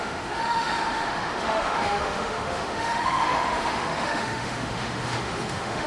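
Steady wash of indoor swimming-pool noise: water splashing and churning from a swimmer's freestyle strokes, with faint distant voices echoing under it.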